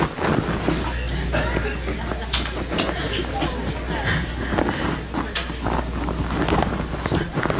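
Indistinct voices with scattered short knocks and clicks, over a low steady hum that starts about half a second in and stops near the end.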